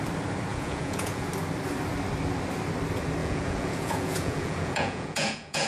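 A steel hammer strikes the steel front steering knuckle of a John Deere Gator 825i at the lower ball joint, knocking the joint loose from the control arm. There is a quick run of about six sharp blows, a little under half a second apart, starting about four and a half seconds in. A steady mechanical hum runs underneath.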